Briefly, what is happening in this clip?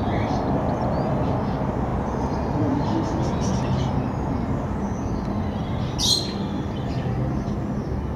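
Outdoor ambience with small birds chirping, over a steady low background rumble.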